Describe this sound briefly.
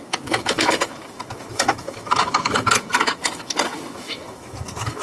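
Screwdriver undoing the CPU cooler's screws in a desktop PC case: irregular small metallic clicks and ticks of the driver tip and loosening screws, now and then in quick runs.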